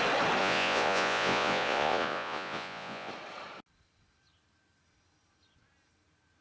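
Heritage passenger carriages rolling past close by, their wheels clicking in a regular rhythm over the rail joints, the noise fading as the train draws away. About three and a half seconds in it cuts off suddenly to a much quieter background with a few faint chirps and a faint steady hum.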